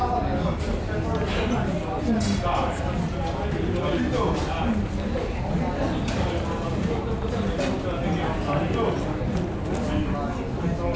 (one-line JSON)
{"title": "Paris, France - Paris café", "date": "2019-01-02 15:00:00", "description": "Traveling through Paris, we made a stop into a quiet bar. Calm sounds of tourists ans the barman making some coffee.", "latitude": "48.85", "longitude": "2.35", "altitude": "35", "timezone": "Europe/Paris"}